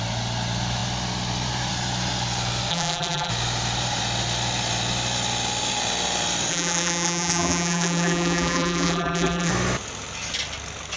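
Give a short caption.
New Holland 3630 tractor's diesel engine running as it drives up pulling a loaded sugarcane infield trailer, growing louder as it approaches.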